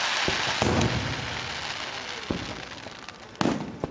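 Aerial firework shells bursting overhead: a crackling hiss at the start, then about four sharp booms, the loudest about a second in and near the end, each with a short rumbling tail.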